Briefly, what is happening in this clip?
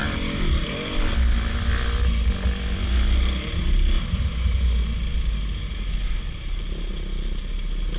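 Dirt bike engine running on the move, its pitch rising and falling as the throttle is opened and closed, with a low wind rumble on the microphone.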